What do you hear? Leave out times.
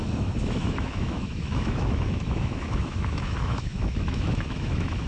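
Wind rushing over the camera's microphone at speed, mixed with the rumble of a Yeti SB150 mountain bike's tyres and frame on a rough dirt trail during a fast downhill run.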